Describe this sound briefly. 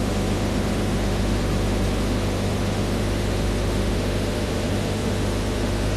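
Steady electrical mains hum, a stack of unchanging tones, over a constant background hiss: the noise floor of a silent film's audio track, with no sound from the scene itself.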